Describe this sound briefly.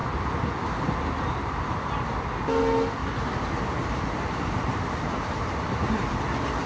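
ICF passenger coach running at about 110 km/h, a steady rumble of wheels on rail heard from inside the coach.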